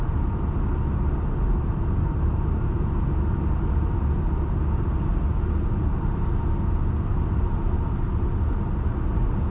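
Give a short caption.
Car driving at highway speed: a steady, low-heavy rumble of road and engine noise with no breaks, and a faint steady high tone running through it.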